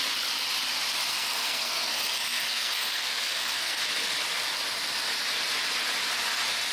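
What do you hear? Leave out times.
Tinplate toy trains running on three-rail track, a steady rolling whir and hiss that keeps an even level throughout.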